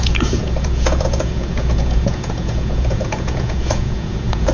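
Computer keyboard keystrokes, an irregular run of light key clicks as a username and password are typed in, over a steady low hum.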